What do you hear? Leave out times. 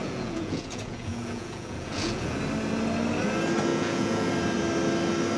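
Backhoe loader's diesel engine working under load as the front bucket scrapes and lifts wet soil. The engine revs up and down a few times.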